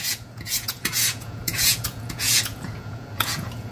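A metal fork scraping and cutting across a plate, gathering up leftover food in about six short rasping strokes.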